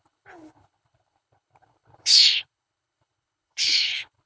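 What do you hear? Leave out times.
A young cowbird calling close by.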